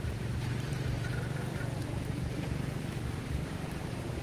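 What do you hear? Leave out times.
Steady rain falling on puddles and wet ground, with a low steady rumble underneath.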